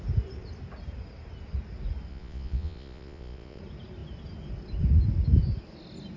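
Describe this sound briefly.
Wind rumbling on the microphone in uneven gusts.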